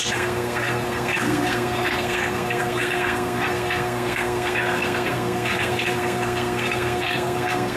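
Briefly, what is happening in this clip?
Reef aquarium water trickling and dripping, with many small irregular splashes, over a steady hum from the tank's running pumps.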